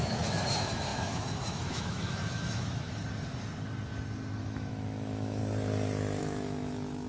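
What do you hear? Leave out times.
Twin-engine jet airliner passing low on final approach to land: engine noise swells, peaks and fades.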